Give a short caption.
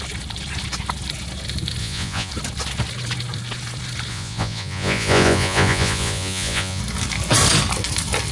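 Food frying in a hot pan.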